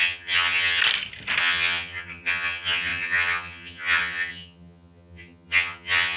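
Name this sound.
toy blocks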